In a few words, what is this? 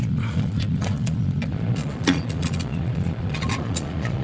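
metal fittings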